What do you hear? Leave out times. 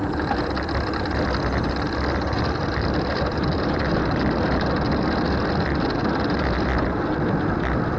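Steady rushing road noise from riding a 2020 Trek Dual Sport 4 hybrid bicycle.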